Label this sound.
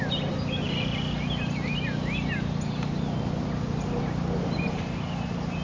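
birds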